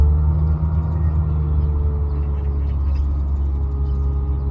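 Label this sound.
hum and bird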